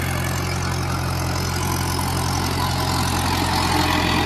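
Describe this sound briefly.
Trakstar tractor's diesel engine running steadily under load while puddling a flooded paddy field with a levelling board.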